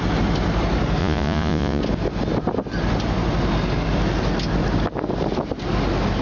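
A fishing boat's engine running under heavy wind buffeting the microphone, as a loud, steady rush with a few brief dips.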